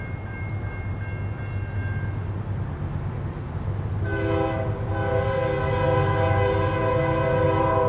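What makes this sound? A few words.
crossing bell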